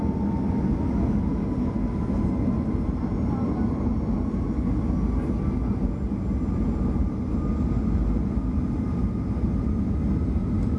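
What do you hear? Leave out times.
Jet engines of a Boeing 737-900 (CFM56-7B turbofans), heard from inside the cabin: a steady heavy rumble with a whine that climbs slowly and evenly as the aircraft rolls along the runway on departure.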